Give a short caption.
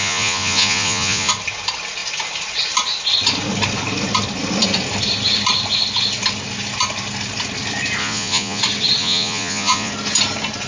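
Metal hand tools clinking and tapping against a car's front wheel hub and brake parts: many sharp, separate clicks over a steady hiss.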